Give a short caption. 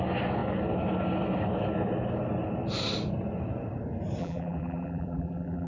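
Small quadcopter drone buzzing in flight, its propeller drone fading steadily as it moves away.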